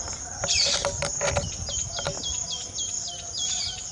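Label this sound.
air rifle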